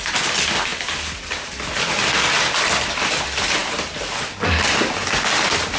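Plastic courier mailer bag crinkling and rustling as it is handled and pulled open by hand, in irregular bursts.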